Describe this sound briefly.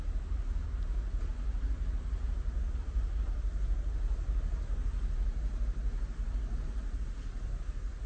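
City street traffic going by: a steady low rumble of cars on the road.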